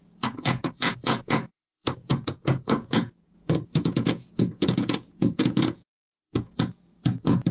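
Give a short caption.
Small magnetic balls clicking sharply as they snap onto each other, in quick irregular clusters of clicks.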